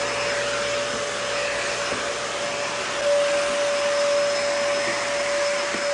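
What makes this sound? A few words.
vacuum cleaner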